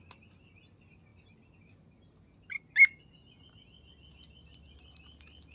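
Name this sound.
bulbul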